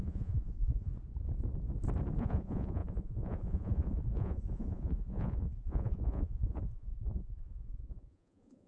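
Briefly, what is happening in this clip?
Wind buffeting the camera's microphone.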